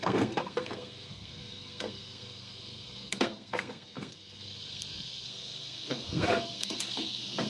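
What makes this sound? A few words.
hand tools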